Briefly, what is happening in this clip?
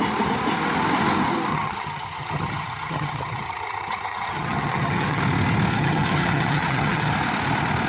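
Sonalika DI 750 III tractor's diesel engine running under heavy load as it pulls a trailer piled with soil.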